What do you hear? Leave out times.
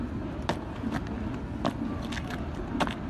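Boot heels striking asphalt in slow drill steps.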